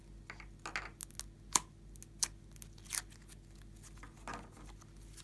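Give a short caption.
Plastic slime capsule being opened with sharp clicks.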